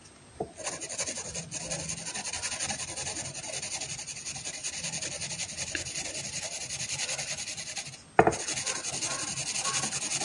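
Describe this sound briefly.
Graphite pencil scratching faintly on drawing paper in quick back-and-forth shading strokes, stopping briefly now and then as the pencil lifts.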